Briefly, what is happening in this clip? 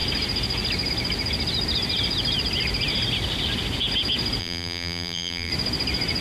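Wild birds chirping and calling in the bush.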